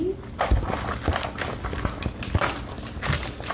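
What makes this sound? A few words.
plastic wrapping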